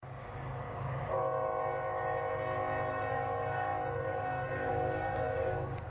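Freight locomotive air horn sounding one long chord of several notes, louder from about half a second in and cut off right at the end, over the low rumble of the approaching diesel locomotive: a horn salute from the engineer.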